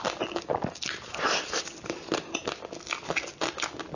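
Close-miked biting and chewing of a cocoa-dusted chocolate egg cake: the thin chocolate shell snaps and crackles in many irregular sharp clicks as teeth break through it, with soft chewing of the cream filling between.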